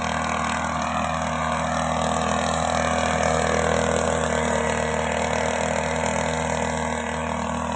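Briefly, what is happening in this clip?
Backpack motorized mist blower's small two-stroke engine running steadily while blowing granular fertilizer out through its hose.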